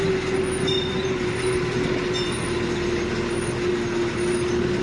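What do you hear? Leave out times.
A land train's engine running as it drives along, with steady road and wind noise.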